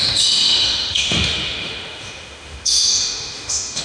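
Basketball bouncing on a wooden gym floor during play, a few sharp thuds, mixed with short high sneaker squeaks as players cut and stop.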